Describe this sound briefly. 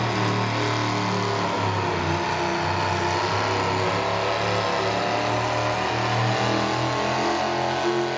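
V-8 engine of a modified pulling tractor running hard under load while it drags a weight-transfer sled.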